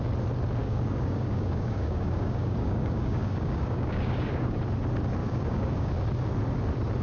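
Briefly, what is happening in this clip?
Harley-Davidson Roadster's 1202 cc air-cooled V-twin running steadily at highway speed. It is heard as a constant low drone mixed with heavy wind noise on the camera microphone.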